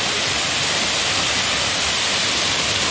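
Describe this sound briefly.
Small waterfall pouring steadily into a rock pool, a constant rush of falling and splashing water.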